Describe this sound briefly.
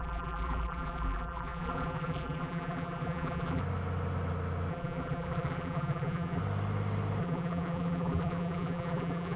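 John Deere 3650 tractor's diesel engine working hard under the load of a plough.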